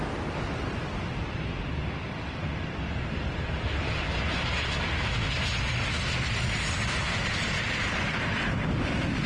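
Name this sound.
jet airliner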